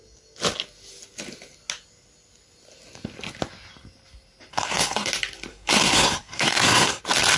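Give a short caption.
Plastic snack bag of tortilla chips crinkling as it is handled.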